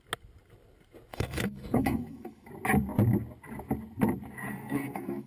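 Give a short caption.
Knocks, bumps and rubbing from a small action camera being handled and set down, with sharp clicks.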